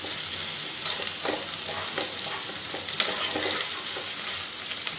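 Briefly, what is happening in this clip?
Onion and garlic paste frying in mustard oil in a nonstick wok: a steady sizzle, with the irregular scrapes and taps of a metal spatula stirring the paste around the pan.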